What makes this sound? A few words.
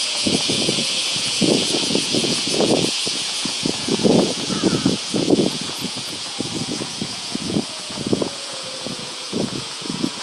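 footsteps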